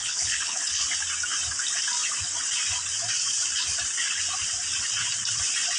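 Water trickling and dripping in thin streams from a mossy rock overhang into a shallow pool: a steady splashing patter with a few sharper drips standing out.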